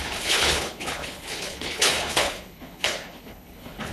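Crinkling and rustling of clear plastic food packaging as sliced sandwich fillings are unwrapped by hand, in a handful of short, irregular bursts.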